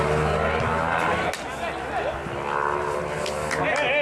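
Distant shouting from players and coaches on a soccer field over a low steady rumble that drops away about one and a half seconds in, with a single sharp click at that point.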